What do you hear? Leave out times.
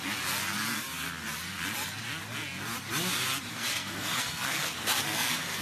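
Several motocross dirt bike engines revving up and down at once as the bikes race around the track, their engine notes overlapping and rising and falling throughout.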